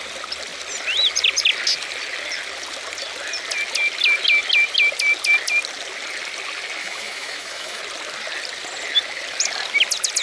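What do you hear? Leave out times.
Small birds chirping and trilling in short scattered bursts of quick notes, over a steady quiet hiss like trickling water.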